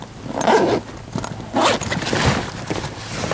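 Zipper on a backpack being pulled open, a few rasping pulls, the longest about two seconds in.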